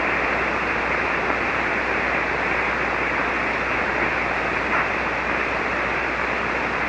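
Steady hiss of band noise from an HF ham radio receiver on the 40-metre band in single-sideband mode, heard on an open frequency while no station is transmitting.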